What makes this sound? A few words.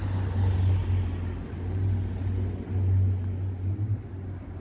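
garbage truck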